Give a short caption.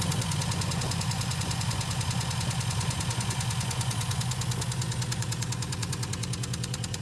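An engine running steadily at idle, with a rapid, even pulse.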